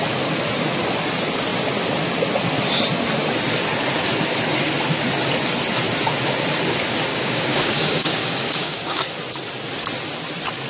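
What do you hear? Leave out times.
River water running steadily over rocks.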